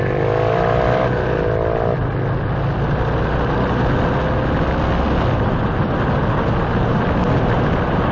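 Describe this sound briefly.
Motorcycle engines running steadily on a ride, a continuous drone whose pitch drifts slowly.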